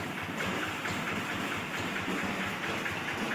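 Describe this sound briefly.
Engine of a hand tractor converted into a small rice combine harvester, running steadily and driving the cutter, reel and threshing drum with a continuous fast mechanical rattle.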